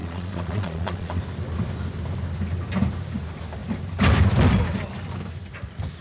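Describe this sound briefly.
Four-wheel drive driving fast over a rough dirt bush track.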